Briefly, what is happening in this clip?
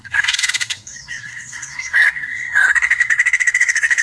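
White-crested laughingthrush (poksay jambul) calling: two short harsh chattering bursts.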